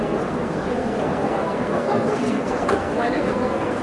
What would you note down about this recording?
inside the main hall of Vilnius Book Fair, 2011.